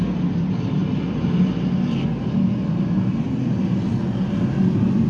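A pack of BriSCA F1 stock cars' V8 engines running together as the cars come round the bend, a loud, steady, low engine noise.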